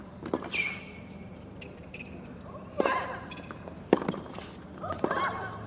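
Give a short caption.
Tennis rally on a hard court.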